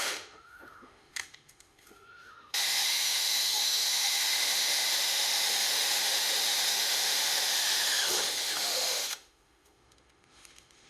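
Stanley FatMax cordless drill boring a hole through an aluminium flat bar on a polycarbonate door panel. It starts about two seconds in, runs at a steady pitch for about six and a half seconds, then sags slightly and stops. A few sharp knocks and clicks come just before it starts.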